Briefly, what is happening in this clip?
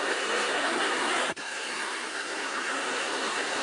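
Model railway locomotive running along the track on a hardboard baseboard.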